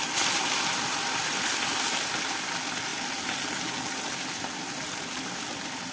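Small whole fish frying in hot oil in an iron kadhai: a loud, steady sizzle that gradually eases off.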